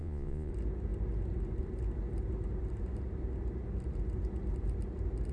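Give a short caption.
Steady road noise of a car cruising at speed, heard from inside the cabin: a constant low rumble of tyres on asphalt with the engine's faint hum beneath it.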